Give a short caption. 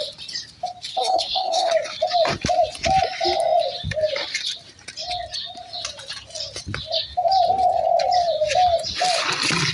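Puppies wrestling in and around a plastic bucket.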